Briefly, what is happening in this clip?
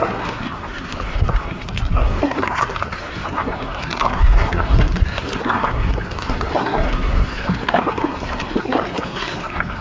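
Kayak paddle strokes through calm water.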